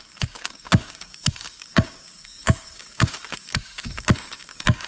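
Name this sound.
hatchet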